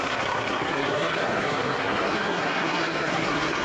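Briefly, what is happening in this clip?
English Electric Class 37 diesel locomotive, with a V12 engine, pulling away hard under power.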